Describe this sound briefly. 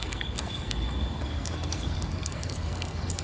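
A macaque handling and eating from a plastic jelly cup: scattered small clicks and crinkles of the plastic.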